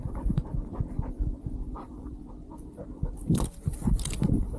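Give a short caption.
Dog running with the camera on its harness.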